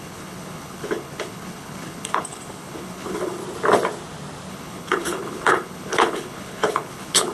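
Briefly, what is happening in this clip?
A kitten batting at a plastic three-tier ball-track tower toy. Light plastic clicks and knocks come at irregular intervals, with little clusters of two or three close together.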